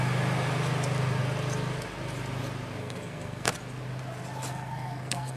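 A steady low mechanical hum like a motor running, with a sharp click a little past the middle and a few faint ticks near the end.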